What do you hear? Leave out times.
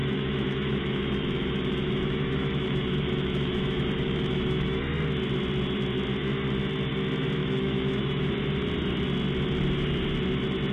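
Syma X5C-1 quadcopter's small motors and propellers whirring steadily and loudly, picked up close by its own onboard camera microphone. The pitch wavers briefly a few times as the drone manoeuvres.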